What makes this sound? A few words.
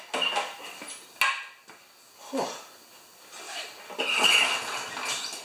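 lawn mower engine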